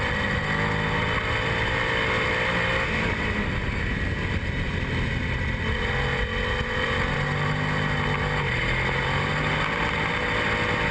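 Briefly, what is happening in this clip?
Twin-cylinder racing motorcycle engine at full race pace, heard from on board: its pitch climbs repeatedly and drops back at each upshift or braking, over heavy wind rush.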